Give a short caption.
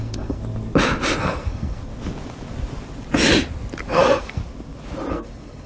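A man crying: a string of sharp sniffs and shaky breaths, about six of them.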